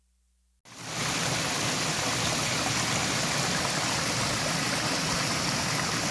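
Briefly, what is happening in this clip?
Small woodland stream running over rocks in little cascades.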